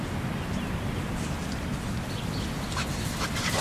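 Steady low wind and shore ambience on a sandy beach, with a few faint short sounds scattered through. Near the end comes a quick run of louder scuffs as a dog trots up close over the sand.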